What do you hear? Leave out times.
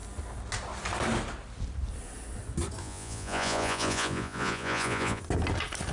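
Crumpled kraft packing paper rustling and a cardboard box being handled, in irregular bursts with a few sharp knocks.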